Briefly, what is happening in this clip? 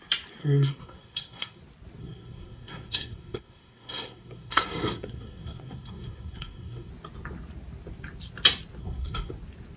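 Close-miked eating sounds: wet chewing, lip smacks and mouth clicks on crawfish and boiled egg dipped in garlic butter sauce.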